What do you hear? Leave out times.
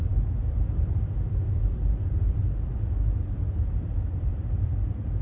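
Steady low rumble of vehicles driving on a snow-covered highway: engine and tyre road noise.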